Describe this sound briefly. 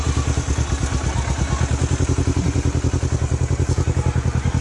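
Sport motorcycle engine heard from the rider's position.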